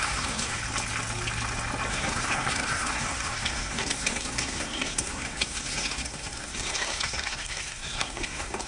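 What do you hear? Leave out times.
Rainwater pooled on a sagging tarp roof pouring off its pulled-down edge onto the ground. A short snap comes just before.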